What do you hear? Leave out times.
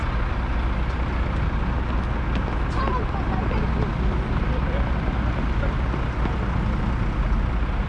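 Steady wind rumble on a head-mounted camera's microphone while cycling, over the noise of road traffic and a lorry at a junction.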